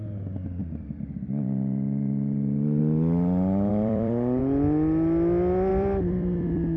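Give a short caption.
Triumph Street Triple 675 Rx's inline three-cylinder engine through an SC-Project Conic exhaust, under way.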